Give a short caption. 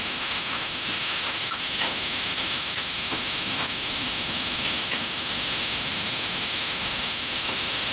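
Cubes of pork belly sizzling steadily in hot fat in a nonstick frying pan, with scattered light clicks of chopsticks turning the pieces.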